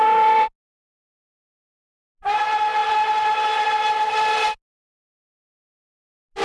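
Nickel Plate Road No. 587's cracked steam whistle blowing three blasts of a steady chord. The first cuts off about half a second in, the second lasts a little over two seconds, and the third starts near the end.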